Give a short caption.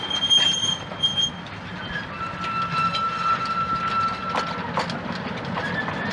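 A narrow-gauge locomotive and its wagons run past and away.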